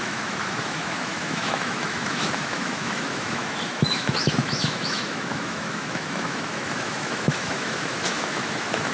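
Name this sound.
bird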